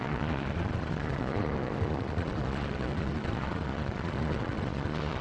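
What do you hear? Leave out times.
Steady low rumbling noise with a few faint knocks and shuffles scattered through it.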